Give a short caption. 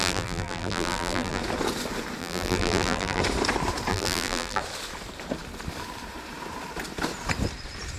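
Mountain bike riding down a dry woodland dirt trail: tyres rolling over dirt and leaves, with frequent knocks and rattles as the bike goes over bumps. Steady wind rushes over the microphone.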